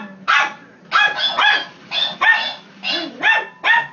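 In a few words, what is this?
dog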